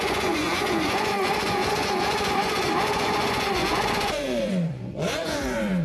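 Superbike engines running at a loud, steady drone whose pitch dips and recovers about twice a second. About four seconds in this gives way to two long falling sweeps in pitch.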